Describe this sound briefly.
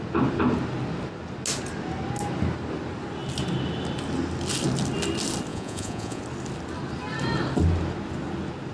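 Handling noise from a coiled white Cat6 cable being uncoiled in the hands: rustling of the plastic jacket with scattered knocks and clicks as the loops and plastic RJ45 plugs knock together.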